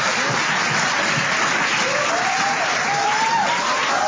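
Comedy club audience applauding, a steady wash of clapping, with audience members laughing out loud over it from about halfway through.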